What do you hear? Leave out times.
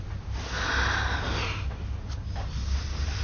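A person breathing heavily and unevenly.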